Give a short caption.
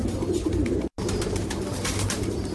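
Domestic pigeons cooing continuously in a loft, over a steady low hum.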